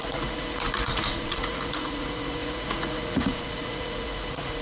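Computer keyboard keys clicking as a search term is typed: scattered keystrokes, with a quick run about a second in and a louder one a little past three seconds.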